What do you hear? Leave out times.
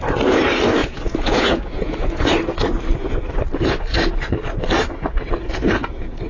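Close-miked eating of steamed chicken: wet chewing and lip-smacking in irregular bursts, with the soft tearing of chicken skin and meat pulled apart by gloved hands.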